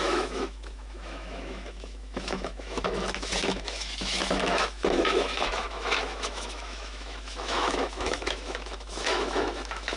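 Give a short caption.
Cardboard product box being handled and opened by hand: irregular rustling, scraping and crinkling of card and plastic packaging, with scattered sharper clicks and taps.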